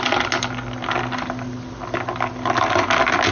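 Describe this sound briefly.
Ice cubes clinking against a tall drinking glass as an iced blue soda is stirred: quick irregular clicks, easing off briefly.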